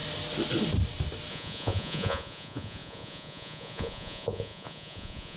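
Ground sausage sizzling as it browns in a skillet, with a utensil scraping and knocking against the pan as the meat is stirred and broken up. The sizzle is stronger in the first half, and the loudest knocks come about half a second in.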